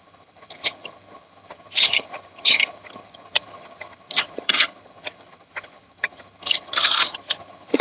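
Close-miked chewing of a mouthful of Maggi instant noodles, in irregular short bursts, the loudest about six and a half seconds in.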